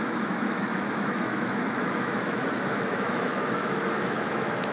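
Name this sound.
machinery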